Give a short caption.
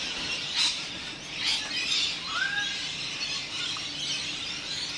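Dense, continuous chorus of high-pitched bird chatter and squeals.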